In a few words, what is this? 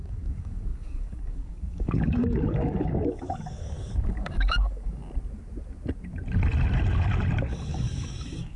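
bubbles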